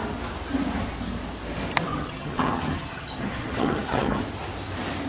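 A cricket chirping steadily, a high pulsing note repeating evenly several times a second. Soft rustles come and go, with one sharp click about a third of the way in.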